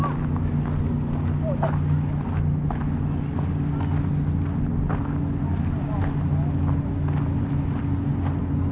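A steady low engine drone runs throughout, with brief high calls and clicks scattered over it.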